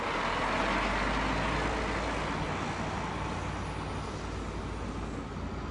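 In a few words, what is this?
dump truck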